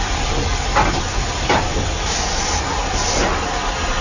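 Steam locomotive letting off steam in two short, sharp hisses about two and three seconds in, over a steady low rumble, with a couple of faint knocks before them.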